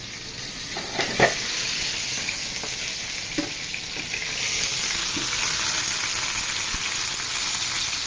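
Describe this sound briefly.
Chicken leg pieces frying in mustard oil in a pan.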